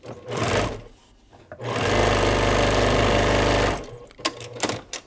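Baby Lock Accomplish sewing machine stitching a quarter-inch seam: a short run of about half a second, then a steady run of about two seconds that stops abruptly. A few short clicks follow near the end.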